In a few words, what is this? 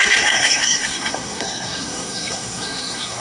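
goat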